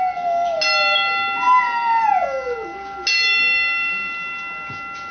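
Boxing ring bell struck twice, about half a second in and again two and a half seconds later, each stroke ringing on: strokes of a ten-bell count, the salute for the dead. A dog howls along twice, each a long falling howl.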